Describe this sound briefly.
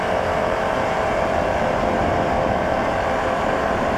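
FlyLight PeaBee flexwing microlight's engine and propeller opening up to full power for the takeoff run.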